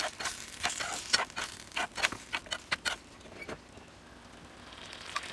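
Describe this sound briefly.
Tofu, onion and peppers in chilli sauce sizzling as they stir-fry in a frying pan over a gas flame. A wooden spatula scrapes and clacks against the pan.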